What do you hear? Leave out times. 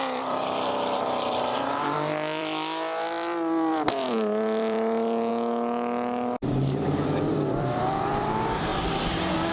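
Performance cars accelerating hard past one after another, among them a Ford Focus RS and a C7 Corvette. Their engines rev up, the pitch climbing and dropping with each shift, in a string of short cuts.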